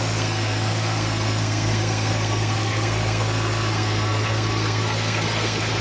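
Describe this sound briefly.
JCB 3DX backhoe loader's diesel engine running steadily as its backhoe digs and loads soil, a constant low drone with higher overtones.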